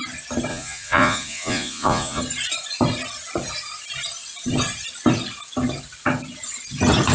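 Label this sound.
clinking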